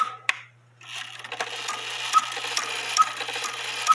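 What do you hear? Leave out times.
Herbert Herr cuckoo-quail clock's count-wheel quail train running after the hour is tripped by hand.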